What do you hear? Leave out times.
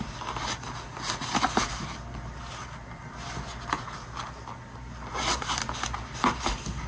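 Hand embroidery: a needle pushed through fabric stretched taut in an embroidery hoop and thread drawn through, giving faint scattered ticks and soft rustles.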